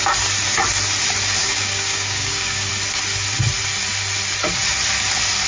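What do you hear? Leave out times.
Sliced mushrooms and chopped onion sizzling as they sauté in a nonstick frying pan. Irregular sharp scrapes and taps come from a spatula stirring them against the pan.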